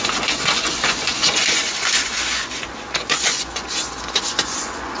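Origami paper being folded along its diagonals and creased flat by hand: faint rustling with scattered crisp crackles of the paper.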